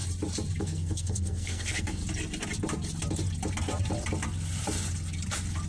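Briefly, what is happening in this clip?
Water being filled into a pot, with clattering as the pot and containers are handled.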